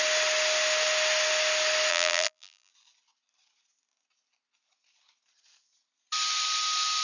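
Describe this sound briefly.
Electric balloon pump blowing air through its nozzle into latex balloons: a loud, steady rush of air with a steady motor whine.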